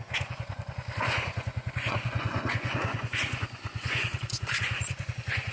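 Single-cylinder motorcycle engine idling with a steady, rapid putter, with scattered light clicks and scuffs over it.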